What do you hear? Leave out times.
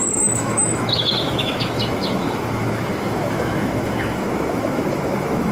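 A small bird chirping.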